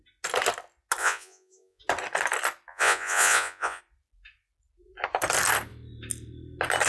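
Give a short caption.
Loose metal and glass costume earrings clinking and clattering against each other as they are sorted through by hand, in irregular clusters of light clicks with short pauses between.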